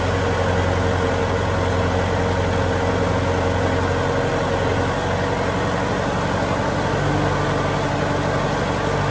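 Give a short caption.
Kubota M6040SU tractor's diesel engine running steadily under load as it pulls a disc harrow through a wet paddy field.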